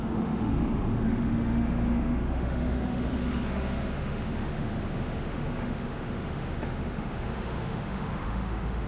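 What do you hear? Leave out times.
Street traffic: a steady wash of passing road vehicles with low engine rumble and hum.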